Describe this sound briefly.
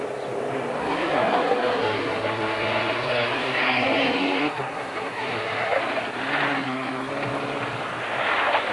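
Rally car engine revving hard on a gravel stage, its pitch climbing in steps.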